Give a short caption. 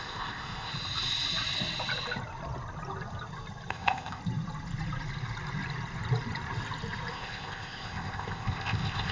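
Scuba diver breathing on open-circuit regulators underwater.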